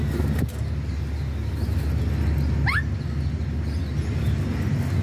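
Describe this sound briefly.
Alexandrine parakeets giving occasional short chirps and one rising whistle over a steady low rumble.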